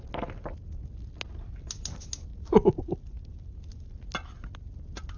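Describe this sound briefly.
Small clay miniature pieces being picked up, handled and set down on a tabletop: scattered light taps, clicks and knocks.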